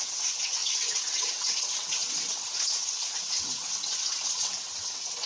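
Kitchen sink faucet running as hands are washed under it, a steady hiss of water with a few small clicks and splashes.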